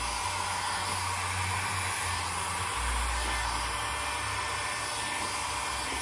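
Bauker electric heat gun blowing a steady rush of air, with a low rumble that swells and fades as the stream moves over the wet paint.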